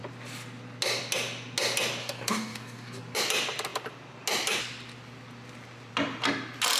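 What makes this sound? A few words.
impact wrench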